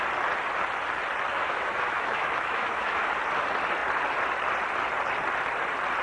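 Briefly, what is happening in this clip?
Audience applauding steadily.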